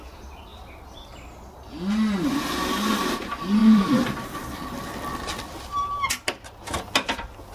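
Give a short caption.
Home-built lithium-battery electric motorcycle pulling away across grass.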